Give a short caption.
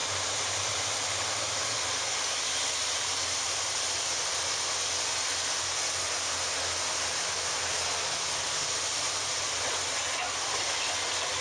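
Hitachi ZX870-3 excavator's diesel engine and hydraulics running steadily under load as it works demolition rubble with its bucket.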